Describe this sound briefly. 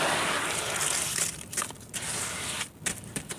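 Hands squeezing and kneading wet, gritty red dirt paste.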